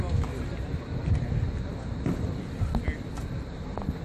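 Batting practice on a baseball field: a few sharp knocks of bats and balls, one at the start, two between two and three seconds in and one at the end, with men's voices in the background.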